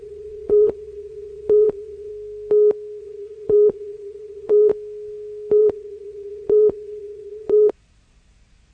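Broadcast tape countdown leader tone: a steady single tone with a louder beep once a second, nine beeps in all, cutting off about seven and a half seconds in.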